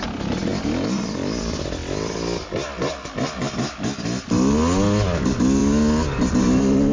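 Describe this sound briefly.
Yamaha YZ250 single-cylinder two-stroke engine being ridden, the revs rising and falling again and again: a brand-new bike being run in at half throttle.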